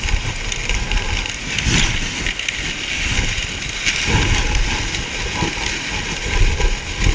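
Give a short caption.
Dog sled runners hissing steadily over packed snow, with the sled rattling and a few sharper knocks as it bumps along the trail.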